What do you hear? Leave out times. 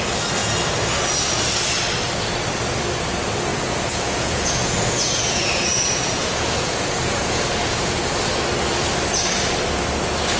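Steady workshop background noise with repeated high-pitched squeals and screeches, some sliding up or down in pitch.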